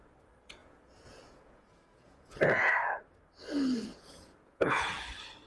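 A man coughing and spluttering in three harsh bursts about a second apart, the second trailing into a falling groan: a choking reaction to neat vodka swigged straight from the bottle.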